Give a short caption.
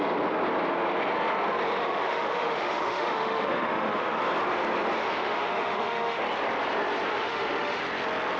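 A pack of stock car engines at racing speed on an asphalt oval, blending into a loud, steady drone.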